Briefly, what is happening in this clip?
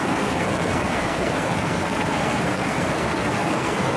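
Small forest brook running steadily, its water splashing and rushing over a low rocky cascade.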